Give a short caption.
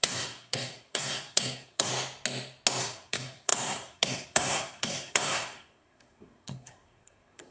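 A steel hammer strikes the rusty steel handle of a pocket knife on a wooden block.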